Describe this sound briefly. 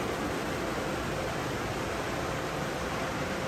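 Steady rushing noise of car wash tunnel equipment running, with a faint steady hum.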